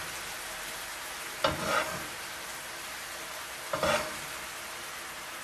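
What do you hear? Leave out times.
Chicken pieces sizzling in teriyaki sauce in a frying pan over low heat, a steady hiss.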